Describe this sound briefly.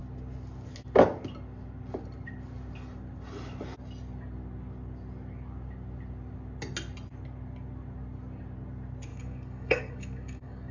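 Silicone spatula working cream cheese and sugar in a glass mixing bowl by hand, with a few sharp clinks against the glass.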